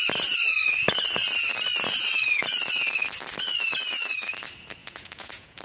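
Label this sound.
firework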